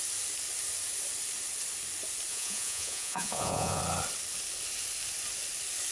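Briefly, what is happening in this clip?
Food sizzling on a hot grill.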